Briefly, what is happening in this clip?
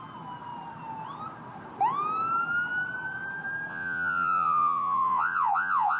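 Police car sirens passing one after another.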